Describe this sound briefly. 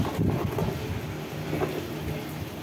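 Handling noise at the phone.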